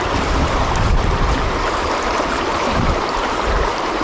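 River water flowing steadily over a shallow gravel riffle.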